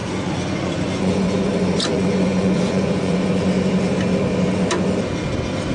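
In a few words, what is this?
cowl latch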